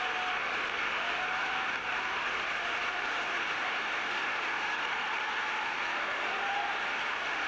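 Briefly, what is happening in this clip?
A large audience applauding steadily and at length.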